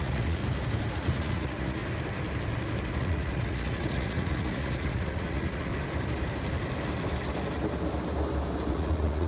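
Automatic car wash's rotating brushes and water spray working over the car body, heard from inside the cabin as a steady, loud, deep washing noise.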